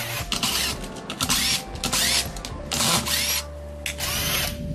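Cordless electric screwdriver running in several short bursts, its whine rising and falling, as it backs out the screws of a wall sander's plastic motor housing.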